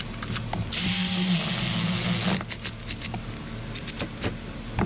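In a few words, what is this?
electric ratchet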